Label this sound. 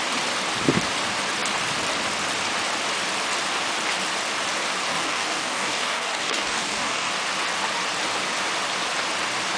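thunderstorm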